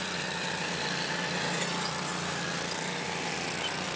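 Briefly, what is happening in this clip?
Small dune buggy engines running steadily.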